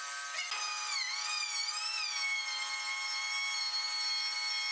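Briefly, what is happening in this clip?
Maktec trim router running at high speed as it cuts into a wooden door frame, its high whine dipping and recovering as the bit takes load.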